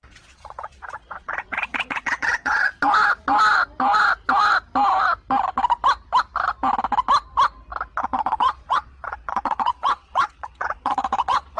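White-breasted waterhen (ruak-ruak) calling: a fast, unbroken run of short repeated call notes, about four or five a second, starting abruptly out of silence just after the start.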